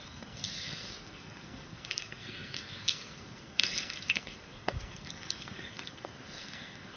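Light water dripping and splashing, with scattered sharp clicks and ticks and a few short hissy splashes.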